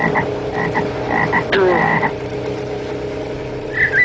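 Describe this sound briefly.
A steady, even motor hum with animal calls over it.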